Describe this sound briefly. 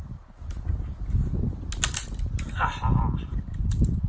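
Sharp wooden knocks from a throwing hammer-axe and a wooden plank at a log-slice target.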